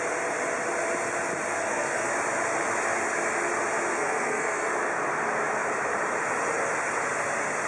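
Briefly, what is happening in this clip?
Steady rushing roar of fire engines idling at the roadside, mixed with passing street traffic, with a faint steady engine hum under it and no sirens.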